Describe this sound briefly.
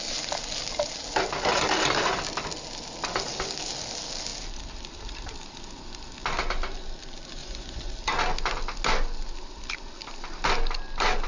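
Vegetables and eggs sizzling in a nonstick skillet on a propane camp stove, with the pan shaken and the food stirred, giving sharp scrapes and taps against the pan.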